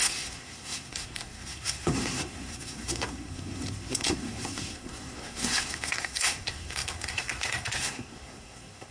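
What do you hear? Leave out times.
Gloved hands rustling and clicking as a blade is handled and snapped into the clamp of a Milwaukee Hackzall reciprocating saw.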